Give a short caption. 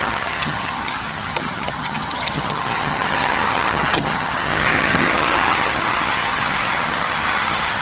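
Car noise.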